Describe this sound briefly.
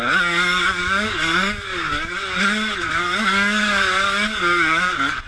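KTM 125 SX single-cylinder two-stroke motocross engine under hard riding, its pitch rising and falling over and over as the throttle is worked through the gears.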